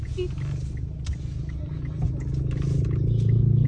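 Engine drone of a Mitsubishi Xpander's 1.5-litre four-cylinder heard inside the cabin as the car moves under throttle. It is a steady low hum that grows louder over the last two seconds.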